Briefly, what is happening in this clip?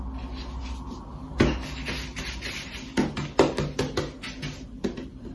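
Hands shaping and pressing balls of yeast dough on a table: a run of soft pats and taps on the dough and tabletop.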